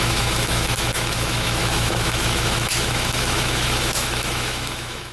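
Pork steaks sizzling steadily on a hot griddle, with a steady low hum underneath and a few light clicks; the sizzle fades out near the end.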